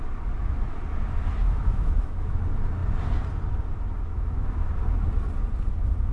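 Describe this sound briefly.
Car driving along a road: a steady low rumble of engine and tyres, with a few faint swishes of traffic going by.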